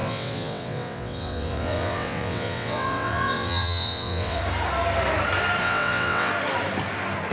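A basketball bouncing on a hardwood gym floor during play, among players' and spectators' voices, with a short high squeal about three and a half seconds in.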